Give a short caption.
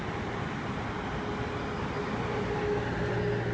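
Amtrak Cascades Talgo passenger train rolling past with a steady rumble of wheels on rail.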